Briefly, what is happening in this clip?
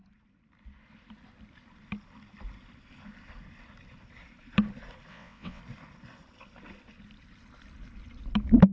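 A GoPro in a waterproof housing hits the sea with a splash and floats, its microphone hearing the water as muffled sloshing with scattered knocks against the case.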